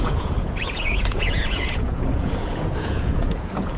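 Wind buffeting the microphone over choppy open water, a steady low rumble, with a brief higher-pitched sound about half a second in and a couple of sharp knocks.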